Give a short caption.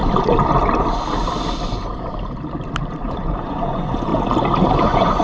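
Scuba diver's regulator breathing underwater.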